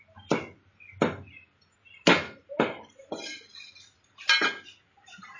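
Cleaver chopping chicken pieces on a wooden log chopping block: about seven sharp chops at an uneven pace, the blade giving a short clink as it strikes.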